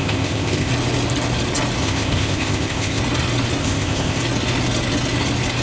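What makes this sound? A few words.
machine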